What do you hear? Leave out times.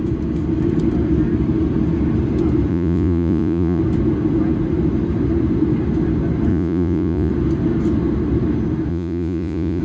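Steady low rumble of a moving vehicle, heard from inside.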